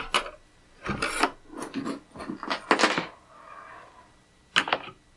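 Metal strap hinges and wood screws being handled and slid over a wooden board: about five short scraping, rubbing strokes, with a faint metallic ring in the middle.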